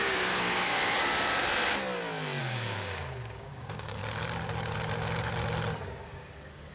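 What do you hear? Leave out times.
Super modified four-wheel-drive pulling truck's engine held at high revs under full load during a sled pull, its pitch climbing slightly.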